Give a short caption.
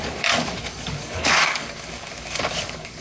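Plastic freezer ice drawer and its ice cubes clattering and knocking as dogs push their heads into it.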